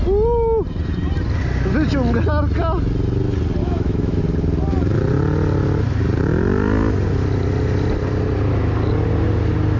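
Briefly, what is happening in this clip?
Quad (ATV) engine heard from the rider's seat, revving up and easing off again and again as it is ridden over rutted sand and mud, its pitch rising and falling many times.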